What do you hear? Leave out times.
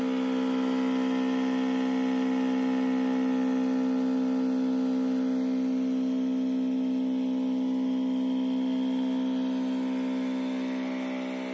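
Battery-powered knapsack sprayer pump running steadily with a constant electric hum as it pushes fungicide solution into a drip irrigation line.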